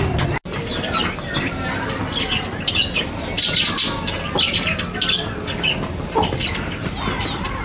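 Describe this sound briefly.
Desi hens and their chicks clucking and chirping softly while they feed, with many short calls scattered throughout.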